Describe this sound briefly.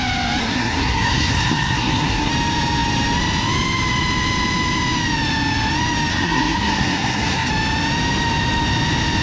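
Drone's electric motors and propellers whining steadily.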